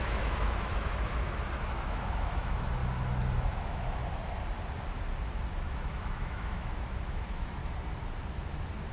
Weggeräusche im Faulerbad Freiburg, der Liegewiese des Hallenbades
Spaziergang ohne zu liegen auf der Liegewiese des Faulerbades in Freiburg